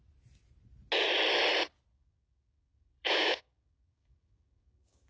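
Two bursts of FM radio static from a Baofeng A58S handheld tuned to the SO-50 satellite downlink. The first is under a second long; the second, about two seconds later, is shorter. Both are plain hiss with no voice in them.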